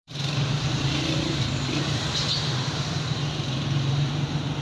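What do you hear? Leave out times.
A steady low mechanical hum over street traffic noise.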